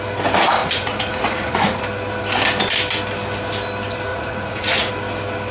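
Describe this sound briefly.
Small tools and plastic parts being handled in a plastic tray on a workbench: scattered knocks and clatters.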